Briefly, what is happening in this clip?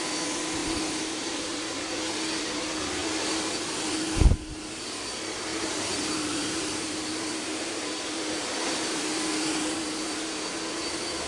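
"Volkodav" cold fog generator running steadily, its blower motor hissing with a constant hum as it sprays insecticide solution as a fine aerosol.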